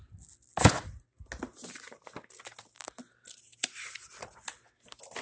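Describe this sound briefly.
Handling noise from a hard plastic Lokring tool case being opened and gone through: a run of sharp knocks and clicks mixed with rustling of the case's contents and papers.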